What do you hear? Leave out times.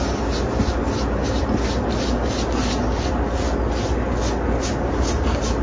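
Bamboo toothbrush bristles scrubbing shampoo lather through a chihuahua's wet fur, a steady run of quick, even scratching strokes.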